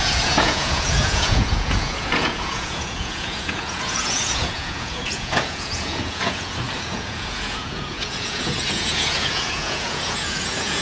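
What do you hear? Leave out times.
Electric 1/10-scale 2wd short-course RC trucks racing on a dirt track, their motors and tyres making a whirring hiss that swells and fades as they pass.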